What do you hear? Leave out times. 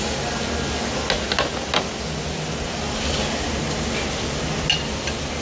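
Chopsticks and a small bowl clicking against tableware.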